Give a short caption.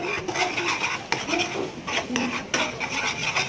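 A metal spoon scraping and clicking against a non-stick frying pan as cornflour-coated chicken is stirred in sizzling oil.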